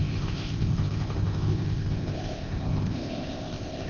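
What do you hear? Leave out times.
Soviet IZh two-stroke motorcycle engine running while riding off-road, its pitch rising and falling as the throttle opens and closes.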